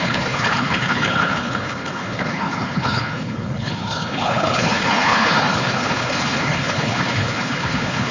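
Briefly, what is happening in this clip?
Table tennis rally.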